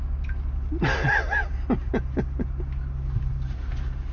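Steady low hum of a vehicle's engine heard inside the cabin. About a second in a brief voice sound, then a few light knocks and clicks.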